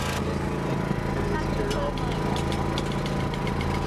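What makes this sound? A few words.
generator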